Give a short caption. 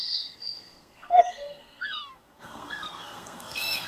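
Wild birdsong.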